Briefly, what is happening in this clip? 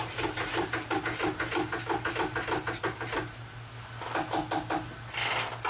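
Kitchenware clinking at a counter.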